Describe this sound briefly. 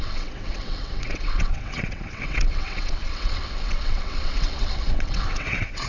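Mountain bike riding fast down a dirt trail, heard from a bike-mounted camera: a heavy wind rumble on the microphone with tyre noise and frequent rattles and knocks from the bike over bumps.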